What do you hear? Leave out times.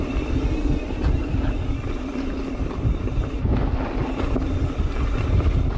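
Mountain bike rolling over rough trail, heard from the bike or rider: tyre rumble and a steady clatter of small rattles, with wind buffeting the microphone and a steady low hum underneath.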